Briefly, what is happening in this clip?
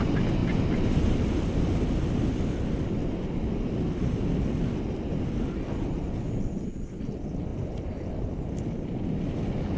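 Air rushing past the camera microphone in tandem paraglider flight.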